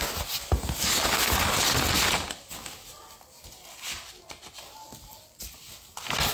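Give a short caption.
Handling noise from a phone being moved about close to its microphone.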